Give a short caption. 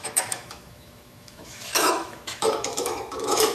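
Steel parts clinking, tapping and scraping as a gear puller's arms and threaded rods are set against a motor stator and tightened by hand. Scattered sharp clicks.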